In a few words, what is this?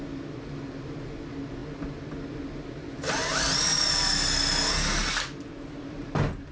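cordless drill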